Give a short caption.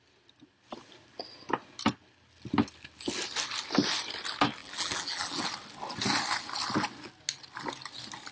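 Handling noise close to the microphone: rustling.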